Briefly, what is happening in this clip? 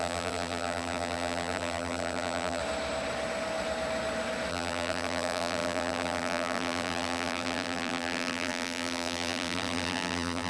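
Container freight train hauled by G512 and S303 diesel locomotives pulling away. The locomotives' engines are running under power.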